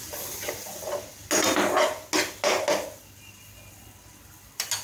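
Metal spoon stirring pineapple paste in a frying pan, scraping across the pan and knocking against it, with a run of loud clatters in the middle, then two quick clicks near the end.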